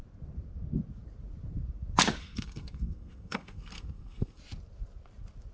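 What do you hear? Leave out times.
Tamarack firewood being split with an axe: sharp wooden cracks and knocks.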